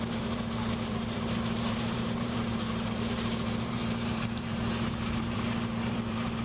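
An engine running steadily at constant speed: an even hum with a broad hiss over it.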